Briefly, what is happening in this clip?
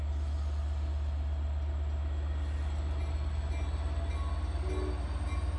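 A diesel-electric locomotive stands at the platform with its engine running in a loud, steady low hum.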